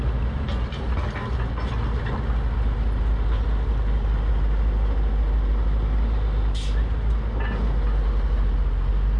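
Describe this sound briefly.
Vintage Bucyrus-Erie cable shovel running as it digs, its engine going steadily with a few sharp metal clanks from the bucket and rigging.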